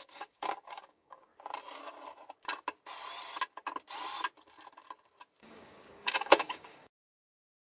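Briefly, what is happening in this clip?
Cordless drill with a step drill bit cutting holes through a plastic enclosure lid, heard in several short bursts broken by abrupt cuts, with scattered clicks and scrapes.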